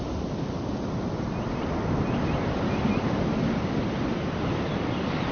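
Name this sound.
ambient noise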